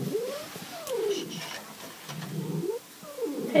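Domestic cat giving about four low, drawn-out yowls in a row, each sliding up or down in pitch: an agitated, hostile cat call of the kind made when squabbling with another cat.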